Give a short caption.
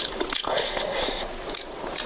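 Close-miked eating by hand: wet chewing and mouth clicks of rice and curry, with squelching as fingers mix rice with curry on the plate.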